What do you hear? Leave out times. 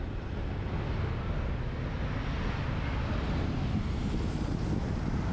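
Wind rushing over a roof-mounted GoPro's microphone on a moving Honda Odyssey, with a low road rumble underneath.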